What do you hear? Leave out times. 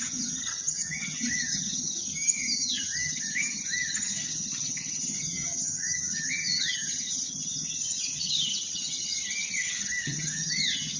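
Birds chirping with many short, repeated calls over a steady high-pitched insect drone.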